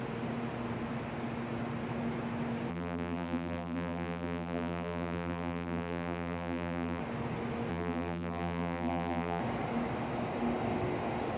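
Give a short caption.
N700A Shinkansen train arriving and rolling along the platform: a continuous running rumble with a steady low hum.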